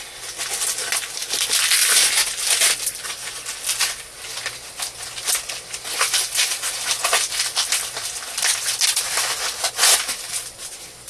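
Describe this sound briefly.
A shipping package being opened and unwrapped by hand: plastic and paper packaging tearing and crinkling in irregular bursts, with scattered clicks and rustles.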